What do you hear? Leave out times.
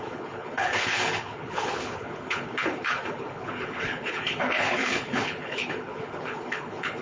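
Stainless-steel kitchenware clinking and clattering as plates, forks and bowls are handled and set down. There are a few louder clatters.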